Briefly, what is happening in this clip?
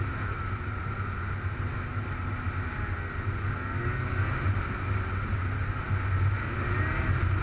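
Snowmobile engine running under way.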